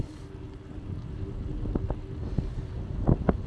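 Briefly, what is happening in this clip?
Bicycle riding heard from a handlebar-mounted camera: wind rumbling on the microphone, with irregular knocks and rattles from bumps along the way.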